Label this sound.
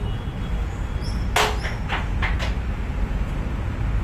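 click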